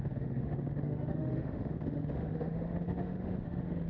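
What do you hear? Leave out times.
Motorcycle engine heard from on board the bike, with wind rushing over the microphone.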